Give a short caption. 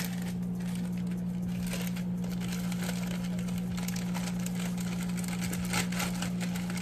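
Microwave oven running with a steady low hum, with plastic packaging crinkling and rustling on and off as a resealable pouch of nori seaweed sheets is handled and opened.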